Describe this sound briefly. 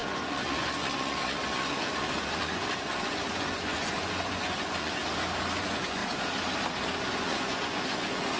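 Truck-mounted road-surfacing machine running steadily while it lays asphalt, a loud, even mechanical drone with steady hum tones.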